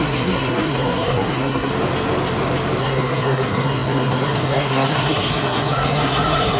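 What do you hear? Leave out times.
John Deere tractor's diesel engine running steadily under load, driving a PTO-powered post hole digger auger that bores into the soil.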